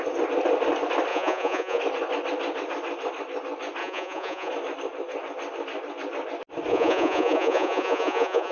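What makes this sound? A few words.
hammer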